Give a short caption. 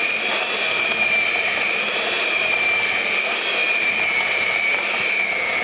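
Electric hand mixer running with its twin beaters in a bowl of cookie dough as flour is mixed in.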